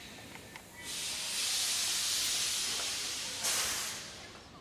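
Steam locomotive letting out a long, loud hiss of steam that starts about a second in, with a sharper burst near the end before it dies away, as the engine moves slowly.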